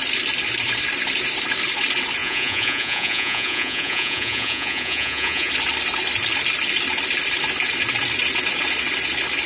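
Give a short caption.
LG 18 kg washing machine on its rinse cycle, agitating the load in water.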